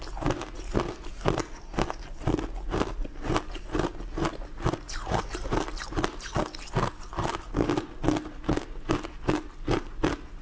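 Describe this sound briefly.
Close-miked biting and chewing of packed shaved ice topped with passion fruit.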